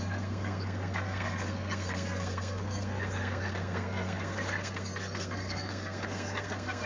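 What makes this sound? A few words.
heavy machinery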